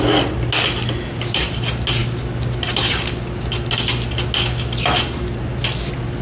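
Cloth automotive harness tape being wrapped by hand around a wire bundle: scattered small clicks and rustles as the tape peels off the roll and is pulled around, over a steady low hum.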